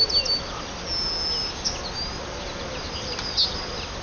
This recording was taken using a Zoom H4N Pro. It was recorded at North Wood part of the Forestry England Haldon Forest but this area is seldom visited although there is an occasional pheasant shoot here. Insects can be heard on the brambles and scrubby edges of the forest tracks and birds including a raven in the distance, can be heard. This recording is part of a series of recordings that will be taken across the landscape, Devon Wildland, to highlight the soundscape that wildlife experience and highlight any potential soundscape barriers that may effect connectivity for wildlife.